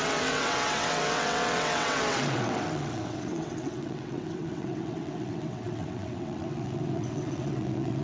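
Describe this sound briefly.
GM LQ4 6.0-liter V8 with a stage 2 cam, loaded on a hub dyno.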